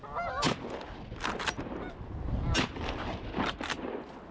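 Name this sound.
geese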